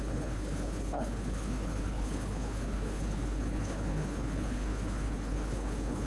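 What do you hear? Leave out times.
A steady low hum with background noise in the recording of a talk, unchanging throughout.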